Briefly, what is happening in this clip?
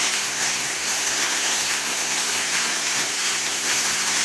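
Waterfall: a steady, hissing rush of water falling onto rocks.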